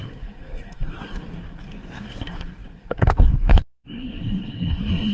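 Sea water lapping and sloshing against a surfboard, with a few loud splashes or knocks about three and a half seconds in. The sound then cuts out for a moment and comes back as a steadier water-and-wind hiss.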